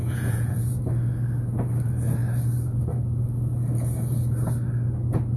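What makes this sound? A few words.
hum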